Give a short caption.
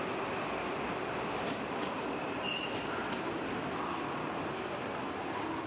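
A sleeper express's passenger coaches rolling past along the platform as the train pulls in and slows.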